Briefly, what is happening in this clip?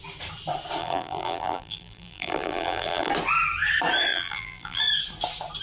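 Wooden spatula stirring melting butter in a steel pan for ghee, with soft scraping and sloshing.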